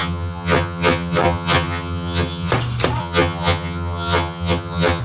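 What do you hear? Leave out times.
Chef's knife chopping celery stalks on a plastic cutting board.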